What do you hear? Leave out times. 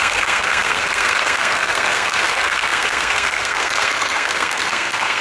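Concert audience applauding steadily.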